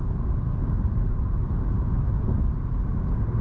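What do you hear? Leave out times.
Steady road noise inside a car at freeway speed: a low rumble of tyres and engine with a few faint clicks.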